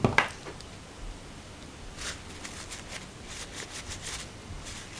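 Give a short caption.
Metal parts of a Hi-Capa 3.8 gas airsoft pistol and hex keys being handled and set down on a wooden tabletop: scattered separate clicks and knocks.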